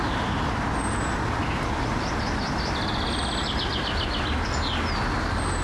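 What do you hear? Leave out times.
Steady distant traffic rumble, with small songbirds calling over it.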